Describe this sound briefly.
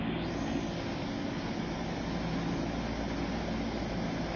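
The Ford Tri-Motor's three radial engines and propellers drone steadily in cruise flight, heard from inside the cabin under a loud rush of air.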